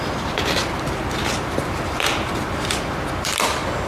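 A few sharp plastic clicks from a bottle of gear oil being handled and readied for pouring, over a steady hiss. One click comes about half a second in, a louder one halfway through, and a quick double click near the end.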